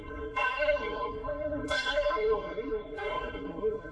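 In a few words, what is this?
church bell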